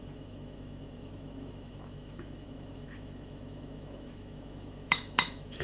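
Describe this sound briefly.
Beer poured quietly from a glass bottle into a tall glass, the last of the bottle with its yeast sediment.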